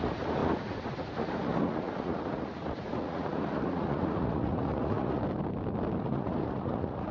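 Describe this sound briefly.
Airflow buffeting the microphone of a wing-mounted camera on a hang glider in flight: a steady rushing wind noise that swells and eases in gusts as the glider descends.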